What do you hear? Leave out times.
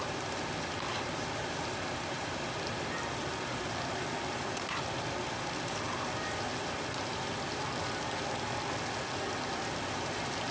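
Steady sizzle of beef frying in a skillet, with occasional sharp clicks of metal tongs against the pan.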